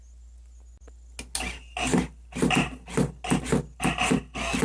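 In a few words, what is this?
toy horse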